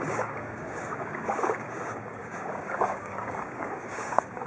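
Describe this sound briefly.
A stick scraping letters into dry beach sand.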